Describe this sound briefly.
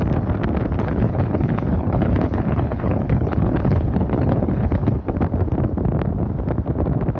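Loud wind buffeting the microphone of a camera filming from a moving vehicle, a steady low rumble with constant crackling gusts and road noise beneath it.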